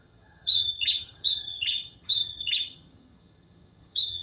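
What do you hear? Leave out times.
Female sirdung (sirtu), the cage-bird name for the common iora, singing: three long falling whistles.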